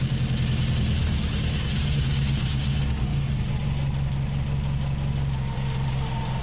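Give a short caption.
Mitsubishi Celeste 1.6-litre four-cylinder engine on twin Dellorto twin-barrel carburettors, breathing through an open exhaust with a Remus muffler. It idles steadily.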